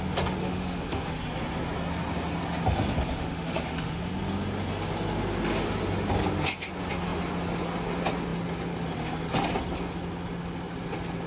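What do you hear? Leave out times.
Amrep automated side-loader garbage truck.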